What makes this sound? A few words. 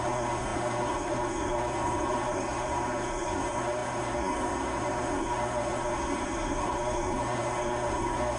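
electrical hum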